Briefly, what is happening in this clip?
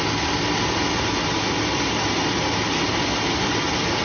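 Sawmill running and sawing an old coconut palm (glugu) log: a steady mechanical whir and rasp of the saw blade and its motor.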